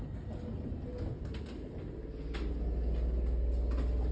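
Interior running sound of a Nagano Electric Railway 8500 series (ex-Tokyu 8500) electric train as it sets off. A low hum grows louder about halfway through, with a few clicks and knocks before it.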